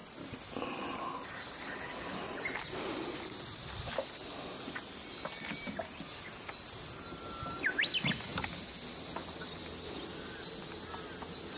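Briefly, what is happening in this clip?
Steady, high-pitched chorus of summer insects.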